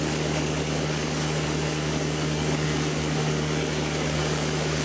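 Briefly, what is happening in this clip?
Van's RV-8 light aircraft's piston engine and propeller droning steadily in flight, heard from inside the cockpit.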